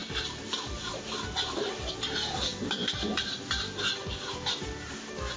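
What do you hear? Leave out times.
Metal wok spatula scraping and clanking repeatedly against a steel wok as vegetables are stir-fried, the food sizzling in the hot pan.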